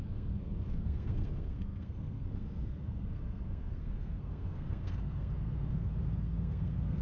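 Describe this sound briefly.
Lorry's diesel engine and road noise heard from inside the cab while driving, a steady low rumble.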